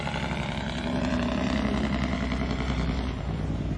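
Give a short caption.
Caterpillar C15 (6NZ) diesel in a heavy truck running loud under power as the truck drives past.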